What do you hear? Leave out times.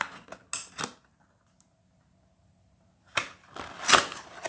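Thin white cardboard packaging insert being handled and folded by hand, giving short bursts of scraping and rustling.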